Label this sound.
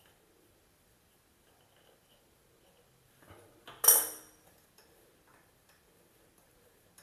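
wrench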